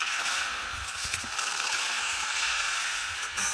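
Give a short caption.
Ice hockey play on a rink: skates scraping on the ice, with scattered stick and puck knocks.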